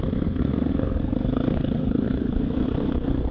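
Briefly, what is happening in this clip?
Enduro dirt bike's engine running under the rider's throttle, the revs changing now and then, with frequent clatter and knocks from the bike over a rough dirt trail.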